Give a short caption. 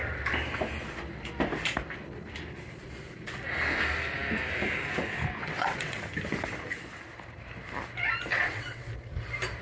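A house door being opened and walked through, with scattered footsteps and knocks.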